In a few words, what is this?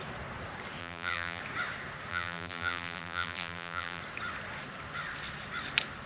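bird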